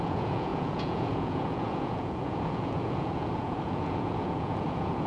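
Steady, dense industrial noise of a steel melting shop with its electric arc furnaces at work, with one short crackle about a second in.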